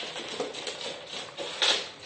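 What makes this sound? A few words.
dog claws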